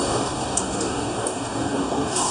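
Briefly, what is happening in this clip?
Coated chicken pieces deep-frying in hot oil in a kadai: a steady sizzle with scattered crackles.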